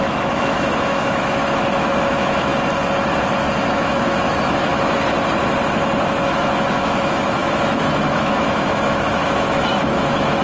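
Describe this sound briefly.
A heavy crane's engine running steadily.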